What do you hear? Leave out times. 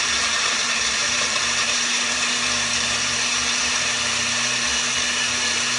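Countertop blender with a glass jar running loudly on its ice-crush setting, chopping ice cubes and partly frozen bananas in milk.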